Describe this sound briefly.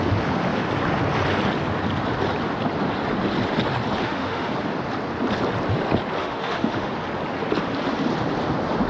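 Rushing whitewater of river rapids around a canoe, with wind buffeting the microphone and a few knocks as the canoe's stern strikes rocks.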